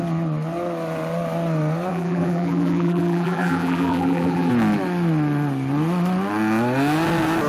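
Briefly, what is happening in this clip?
Engine of a Suzuki-badged off-road competition 4x4 working under load as it crawls over rocks, its note rising and falling with the throttle.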